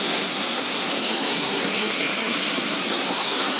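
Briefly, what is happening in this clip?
Mountain stream in flood rushing down a rocky gully: a steady, loud noise of white water that does not let up.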